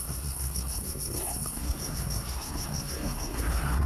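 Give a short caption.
Insects shrilling steadily.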